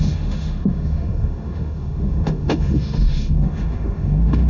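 BMW M4's twin-turbo straight-six idling with a low, steady rumble through freshly fitted catless downpipes, with a few sharp clicks over it.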